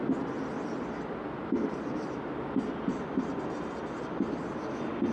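Stylus tapping and scraping on an interactive whiteboard while words are written by hand: faint, with about ten short, irregular taps over a steady low hiss.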